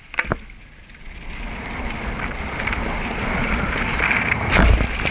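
Giant Reign mountain bike setting off down a dirt trail. Two sharp clicks about half a second in, then wind rush on the microphone and tyres rolling over dirt, growing steadily louder as speed builds. A loud thud comes near the end.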